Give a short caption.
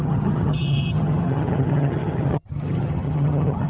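JCB backhoe loader's diesel engine running amid crowd chatter.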